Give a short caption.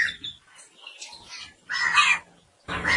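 Birds calling.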